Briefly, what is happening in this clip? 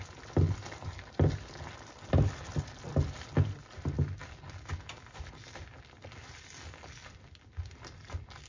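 Wooden spatula stirring and knocking in a non-stick frying pan of sizzling beans.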